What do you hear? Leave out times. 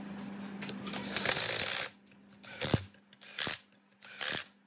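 A quick run of short scraping and rubbing noises, about seven in all, from metal air-compressor pump parts being handled and fitted together, each one cut off abruptly. A faint steady hum lies beneath before and after them.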